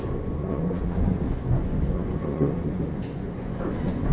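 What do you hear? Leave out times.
Running sound inside a JR East 485 series electric motor car moving at low speed: a steady low hum from the running gear, with irregular clacks and knocks as it rolls over the track.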